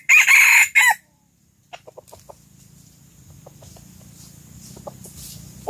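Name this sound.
rooster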